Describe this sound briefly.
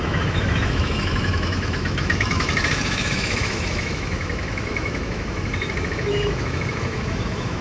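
Chicken lollipops deep-frying in hot oil in a kadai, under steady street traffic noise.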